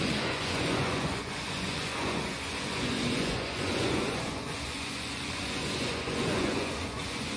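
Hot water extraction carpet-cleaning wand sucking water and air out of the carpet: a steady rushing hiss that rises and falls a little in level as the wand is worked.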